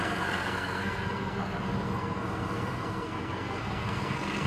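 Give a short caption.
Ford F350 Super Duty's 6.0-litre Power Stroke V8 turbo-diesel idling steadily, heard from outside the truck.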